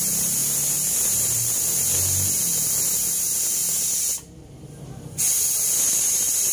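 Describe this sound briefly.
Steam hissing steadily out of a Standard pressure cooker's weighted valve, held up by hand to release the pressure after cooking.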